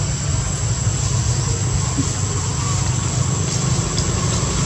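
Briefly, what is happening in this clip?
Insects droning steadily in a high, even tone, over a low, steady background rumble.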